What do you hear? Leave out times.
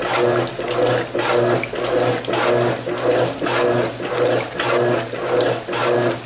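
Electrolux Silent Control LAC12 top-load washer agitating a load of bedding and towels in its first rinse: water and wet laundry slosh in a steady, repeating back-and-forth rhythm.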